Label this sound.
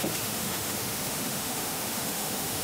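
background noise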